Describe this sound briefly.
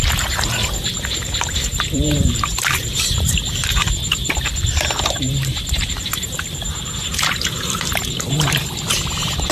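Hands digging and feet wading in shallow, muddy water: sloshing and splashing.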